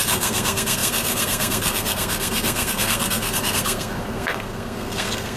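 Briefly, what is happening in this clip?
Hand-sanding a resin model aircraft fuselage with a sanding stick: quick, even back-and-forth strokes that ease off later on.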